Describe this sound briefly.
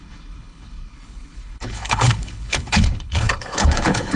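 Irregular small clicks, taps and rustling from hands handling tools, wiring and fuel-pump hatch parts, over a steady low hum.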